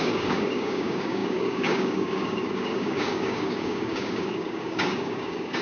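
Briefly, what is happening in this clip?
Intermodal freight train's container wagons rolling past at a street level crossing: a steady rumble with irregular sharp clicks of the wheels.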